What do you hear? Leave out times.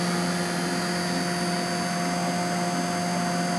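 Twin 120 mm computer radiator fans running: a steady hum over a faint airy hiss.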